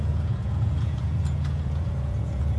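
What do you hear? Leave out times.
Rock-crawling race buggy's engine running at low revs as it climbs over boulders: a steady low engine note with a few faint clicks.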